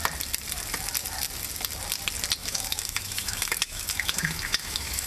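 Diced bacon sizzling and spitting in a small frying pan over an alcohol burner, with a sharp crack about four seconds in as an egg is broken into the pan.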